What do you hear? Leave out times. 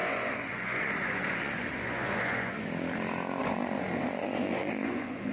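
Street traffic with motorcycle engines passing, their engine note swelling and rising in pitch as they go by, over a steady high-pitched hiss.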